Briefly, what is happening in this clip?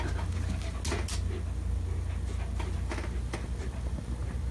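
Shetland sheepdog's claws clicking and tapping on a hard laminate floor as it shifts and turns in place: scattered light ticks.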